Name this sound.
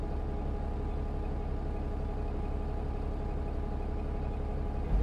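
bus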